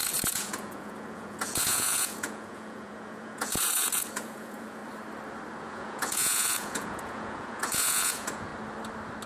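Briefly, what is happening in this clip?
Stick arc welder laying short tack welds.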